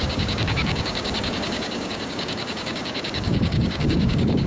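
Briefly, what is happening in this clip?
Footsteps and rubbing from walking along a creek bank with a handheld camera, coming in several irregular clusters of low thuds over a steady high-pitched hiss.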